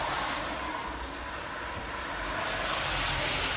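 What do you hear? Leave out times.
Vehicles passing on a rain-wet road, their tyres hissing in about three swells, one after another.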